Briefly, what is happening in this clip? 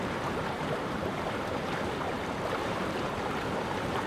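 Shallow creek water rushing over a gravel bed: a steady rushing hiss.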